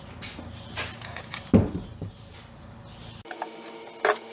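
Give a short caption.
Clicks and knocks of cast-iron lathe parts being handled on a workbench.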